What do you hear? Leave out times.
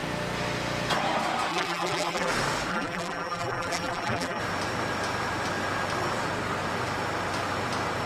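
An engine running steadily.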